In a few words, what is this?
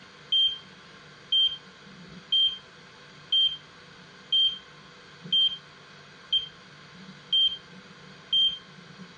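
time signal beeps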